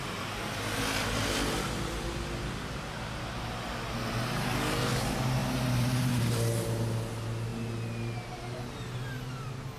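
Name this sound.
road traffic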